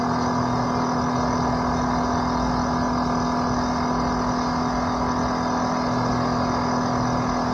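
Portable espresso machine's small electric pump running with a steady low hum as it pushes hot water through the capsule, mid-brew.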